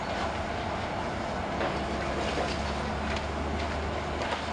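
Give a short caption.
High-reach demolition excavator with a crusher jaw chewing through a concrete building: continuous crunching and clattering of breaking concrete and falling debris, with many sharp knocks over a steady machine hum.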